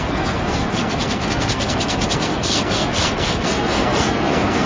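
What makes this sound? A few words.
paintbrush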